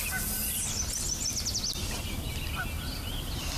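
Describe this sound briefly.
Birds chirping and calling around a lake over a steady low rumble.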